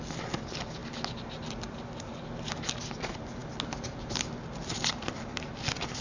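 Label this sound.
trading card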